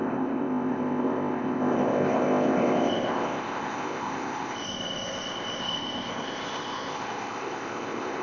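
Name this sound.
train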